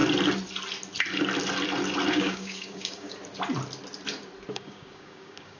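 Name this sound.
water tap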